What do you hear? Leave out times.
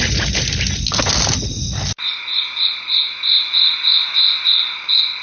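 Night chorus of crickets and other insects, a steady high trill, over faint rustling as tent fabric is unpacked and spread on grass.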